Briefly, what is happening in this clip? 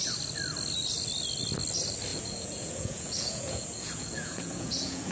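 Steady high-pitched drone of insects in the garden.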